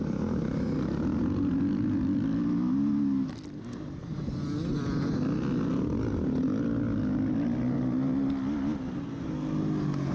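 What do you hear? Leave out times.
Enduro motorcycle engine ridden hard, its pitch rising and falling constantly with the throttle.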